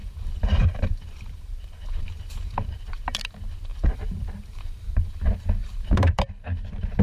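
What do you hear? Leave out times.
A canoe being paddled in wind: a heavy wind rumble on the action camera's microphone.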